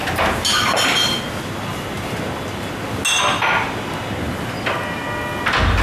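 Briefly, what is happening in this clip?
Dishes and kitchen utensils clinking and knocking now and then, over a steady room hiss.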